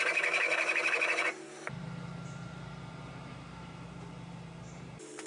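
A hand file rasps back and forth across the soft metal of an AR-15 rear sight aperture held in a vise, cutting a V-notch. The filing stops abruptly about one and a half seconds in, leaving only a low steady hum.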